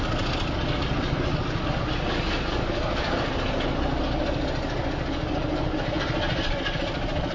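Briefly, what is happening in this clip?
Heavy diesel locomotive engine running with a steady low rumble.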